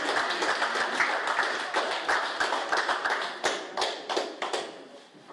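A roomful of people applauding. The clapping is dense at first, then thins to scattered claps and fades away near the end.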